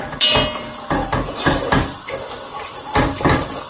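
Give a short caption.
Wooden spoon knocking and scraping against the inside of a nonstick pot while stirring onion in melted butter.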